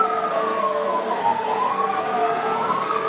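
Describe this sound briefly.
Airport fire trucks' sirens wailing over and over, each wail rising quickly and falling slowly.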